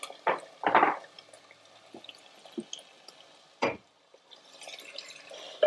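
Prawns frying in a pot with a soft steady sizzle, broken by a few sharp knocks and scrapes as chopped tomatoes are tipped in from a plastic container and stirred with a wooden spatula.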